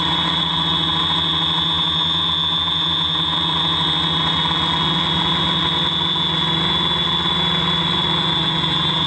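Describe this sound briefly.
Homebuilt drone's motors and propellers whining steadily in flight, heard close up from the camera on board.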